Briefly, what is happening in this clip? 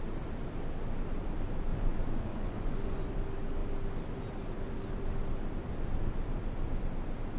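Steady wash of surf breaking on an ocean beach, swelling and easing slowly, with wind rumbling on the microphone.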